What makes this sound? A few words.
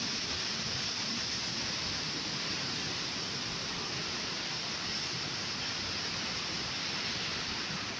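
ocean waves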